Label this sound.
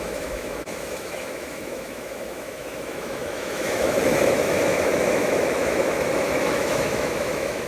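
ocean waves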